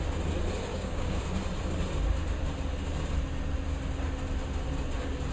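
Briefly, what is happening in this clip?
Toyota Venza's front wheels spinning on free-running rollers of a traction test rig under engine power: a steady whir of tyres and rollers over a low engine rumble. The front wheels have lost traction while the all-wheel-drive system has yet to send power to the rear.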